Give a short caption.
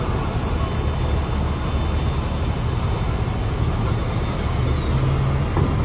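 Steady low rumble of idling vehicle engines and road traffic.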